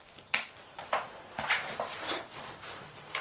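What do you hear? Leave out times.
A fabric backpack being handled and packed, its straps pulled: rustling with a handful of separate sharp clicks and scrapes.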